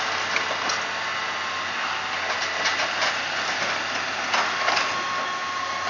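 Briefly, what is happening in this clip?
Excavator's diesel engine running steadily while its bucket and thumb tear into a sheet-metal-clad building, with wood and metal crunching and splintering. Several loud crashes as pieces of wall give way.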